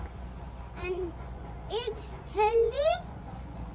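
A young child's high voice in a few short utterances, over a steady high-pitched drone of insects.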